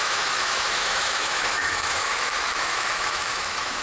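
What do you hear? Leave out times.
Wet ginger, garlic, onion and green chilli paste sizzling hard in hot oil, a steady hiss that slowly dies down as the oil settles.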